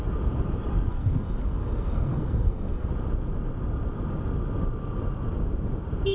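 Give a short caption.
Bajaj Pulsar RS200 motorcycle ridden on the road, heard through a helmet-mounted mic: steady wind rush over the running engine.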